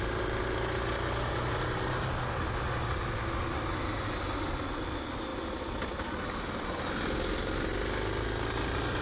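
Suzuki DR650's single-cylinder engine running at road speed, with wind rush on the microphone; its note eases down early on and climbs again near the end as the throttle opens.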